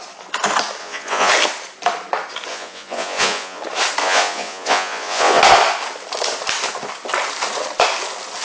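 Irregular bursts of rustling, scraping and crinkling as foam packing blocks are pulled out of a cardboard box and a plastic-wrapped inverter is lifted free, with sharp clicks and knocks throughout.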